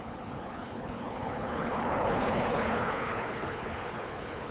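A road vehicle passes: engine and tyre noise swells to its loudest about two seconds in, then fades.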